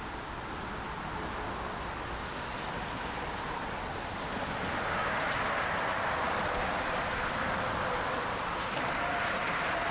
Williamsburg Bridge, Brooklyn, NY, USA - Williamsburg Bridge after Heavy Rain
Sounds of water from the rain and traffic.